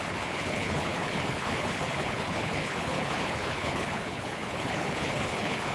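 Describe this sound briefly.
Heavy rain falling steadily on a rooftop of concrete walls, pipes and metal beams.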